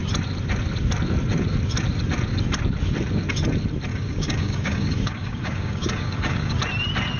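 Replica of Henry Ford's kitchen sink engine, a single-cylinder gasoline engine built from plumbing parts, running with sharp, unevenly spaced firing pops, about two to three a second, over a low rumble. The uneven firing goes with its hand-set gasoline drip feed, which has to be just right for the engine to run properly.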